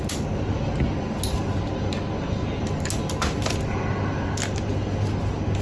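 A handful of light, irregular metallic clicks and taps from small hand tools working on the back plate screws of a nitro RC car engine as it is taken apart.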